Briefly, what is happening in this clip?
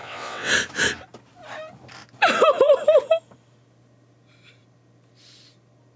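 A woman crying without words: short whimpers, a long shaky breath.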